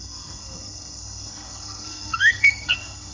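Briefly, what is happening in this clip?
Steady high-pitched insect chorus.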